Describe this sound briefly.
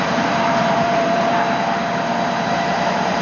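Ford F-550 bucket truck's engine running at raised PTO speed, driving the hydraulics while the Versalift boom is raised and swung, with a steady whine over the engine.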